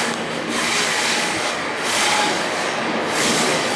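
A train passing on the railway line, a loud steady noise of wheels on rails throughout.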